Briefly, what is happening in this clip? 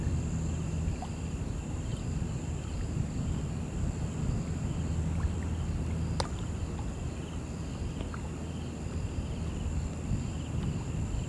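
Shallow river water flowing and lapping as a steady low rush.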